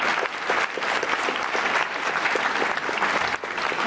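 Audience applauding: many hands clapping together, steady and dense.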